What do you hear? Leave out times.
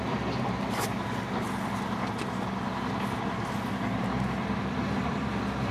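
Motorcycle engine idling steadily, a low even hum with no change in speed, and a couple of faint clicks.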